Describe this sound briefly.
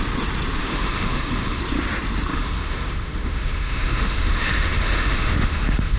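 Steady wash of ocean water and wind.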